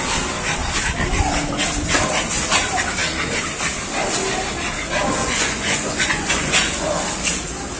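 French bulldog panting close by, with a few faint clicks.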